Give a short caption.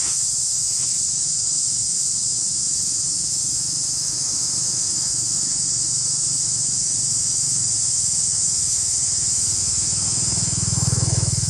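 Steady high-pitched drone of an insect chorus.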